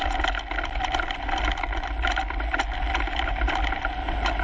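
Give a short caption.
Kona Coiler mountain bike riding fast down a rough dirt trail, heard from a handlebar-mounted GoPro: steady wind rumble on the microphone with constant rattling and knocking of the bike and camera mount over the bumps.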